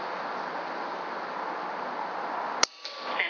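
A single sharp shot from an Umarex Notos .22 PCP air pistol about two and a half seconds in, after a steady background hiss that cuts off with the shot.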